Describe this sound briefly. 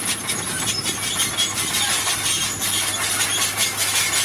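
Komatsu D41PX crawler bulldozer running steadily, its diesel engine holding one note under a dense, continuous metallic clatter from its steel tracks.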